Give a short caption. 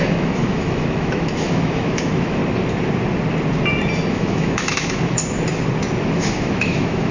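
Hex keys and small metal tools clicking and clinking against a metal machine frame and table as bolts are fitted and tightened by hand, over a steady low hum.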